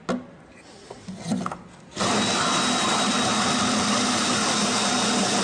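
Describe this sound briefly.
Power drill with a hole saw cutting an access hole through a glider's composite fuselage skin, running steadily with a high whine.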